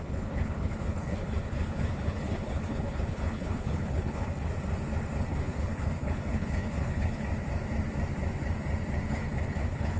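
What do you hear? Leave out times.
Diesel locomotive engine idling steadily with an even, low throb.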